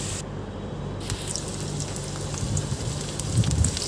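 Gram-flour-coated okra shallow-frying in hot oil in a kadhai: a steady sizzle with scattered small crackles, its hiss thinning out for under a second near the start.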